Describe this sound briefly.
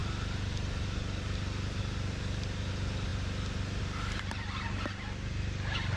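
Creek water running over a shallow rocky riffle, a steady rush.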